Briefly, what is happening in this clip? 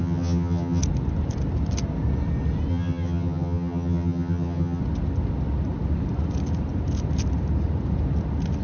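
Plastic clicks and clacks of a 3x3 Rubik's cube being turned fast, in bunches of quick turns, over a steady low cabin drone of a vehicle in motion.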